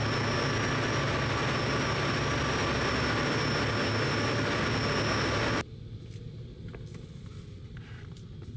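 A car ferry under way: a loud, steady engine drone with a rushing noise over it. About five and a half seconds in this cuts off suddenly to the much quieter low rumble heard inside a Kia Ray car on the ferry's vehicle deck, as the car prepares to drive off.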